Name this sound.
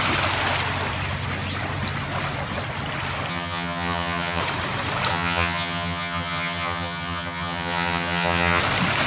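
waves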